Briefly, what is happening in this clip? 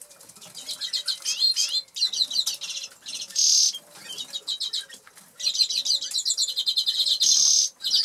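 Norwich canaries singing in fast, high trilled phrases with short breaks, over sharp clicks of a canary pecking and cracking seed in a plastic dish.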